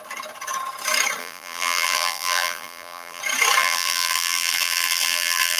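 Box scraper cutting the spinning wood blank on a lathe, taking down a high spot in the middle of the recess: a few light touches, then from about halfway a steady cutting hiss that grows louder toward the end.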